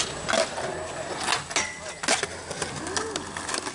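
Skateboard on a concrete skate park: three sharp clacks of the board against the ground about a second apart, the last the loudest, over the low rumble of the wheels rolling.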